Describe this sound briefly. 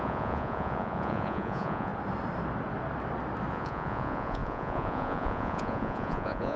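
Steady wash of nearby road traffic noise, with a few light clicks of camera bodies and lenses being handled.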